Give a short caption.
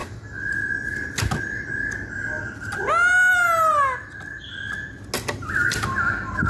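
Black-throated laughingthrush calling in its cage. It holds a thin whistle.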